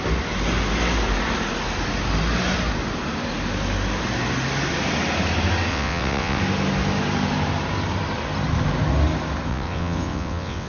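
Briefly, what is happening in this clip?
Town-street traffic.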